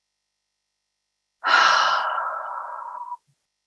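A person breathes out one long, audible sigh about one and a half seconds in. It is loudest at its start and fades over nearly two seconds: a deliberate deep breath taken on cue.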